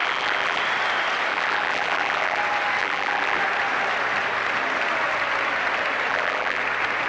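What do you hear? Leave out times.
Large audience clapping in sustained, steady applause, with a few voices faintly audible over it.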